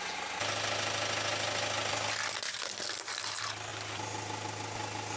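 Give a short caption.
A car's engine running at low speed as its tyre rolls over plastic toy vehicles.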